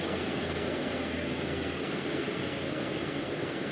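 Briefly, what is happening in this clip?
Fendt 818 Vario tractor engine running steadily while its Krone MX 350 GD loader wagon unloads chopped maize silage onto the clamp.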